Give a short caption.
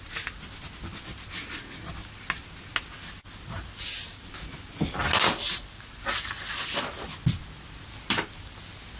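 Wax crayons scratching across paper in short, uneven bursts of sketching strokes, with pauses between them. A few sharp clicks and taps come between the strokes.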